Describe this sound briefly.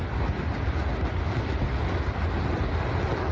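Multiple-barrel rocket launcher firing a salvo: rockets leave in quick succession as a continuous heavy roar laced with sharp cracks.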